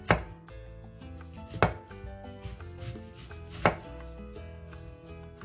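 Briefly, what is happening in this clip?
Kitchen knife slicing a red onion into thin rings on a bamboo cutting board.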